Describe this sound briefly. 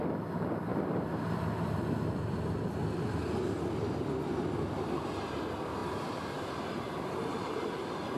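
A 2TE10UT twin-section diesel locomotive with a passenger train passes at speed.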